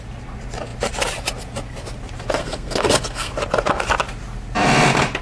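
A small cardboard SSD box handled in the fingers and set aside: bunches of scratchy clicks and scrapes, then a short sliding rustle near the end.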